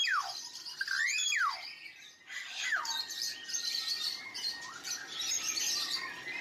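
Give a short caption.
Many caged pet birds chirping and squawking at once, a dense, unbroken chorus of short calls and sharp squawks from several birds together.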